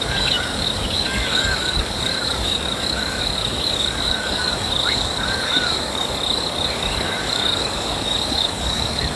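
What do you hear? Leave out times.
Crickets singing in a steady, unbroken high-pitched chorus, with scattered short chirps over it.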